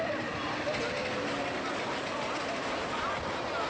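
Spinning amusement ride running: a steady mechanical noise from the machinery and the swinging cars, with indistinct voices of people nearby.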